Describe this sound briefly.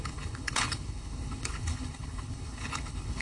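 Plastic parts of a Super Wings transforming toy plane clicking as it is handled.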